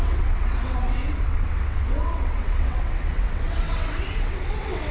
Walking on the road, Traffic Noise, Jogging game, Binaural recordings, ( Keep the volume slightly larger opening )Zoom H4n+ Soundman OKM II
Taipei City, Taiwan, 15 February